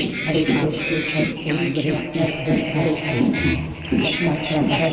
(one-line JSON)
{"title": "La Friche - Forge - Echo - BMZGD", "date": "2012-05-27 18:14:00", "latitude": "49.28", "longitude": "4.02", "altitude": "83", "timezone": "Europe/Paris"}